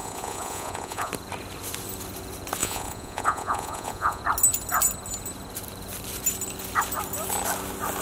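A dog making short, soft noises over a faint steady hum: a quick cluster of five or so about three and a half to four and a half seconds in, and a few more near the end.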